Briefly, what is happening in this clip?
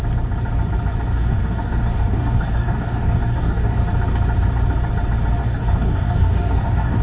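Cessna 172's piston engine and propeller running steadily, heard from inside the cabin: a constant low drone with several steady tones above it.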